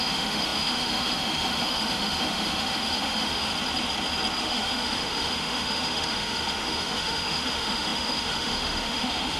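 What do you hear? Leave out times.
Smithy Granite metal lathe running steadily with a constant high whine over a low hum, a boring bar cutting inside the bore of the spinning muzzle-brake workpiece.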